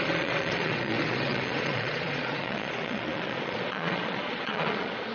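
Two sharp knocks about three quarters of a second apart, the second louder with a short ringing tail, over a low steady hum that fades out just before them.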